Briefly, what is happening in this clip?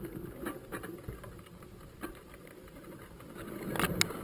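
Mountain bike ridden along a dirt singletrack through tall grass: grass swishing against the bike and rider, with frequent knocks and rattles from the bike over bumps.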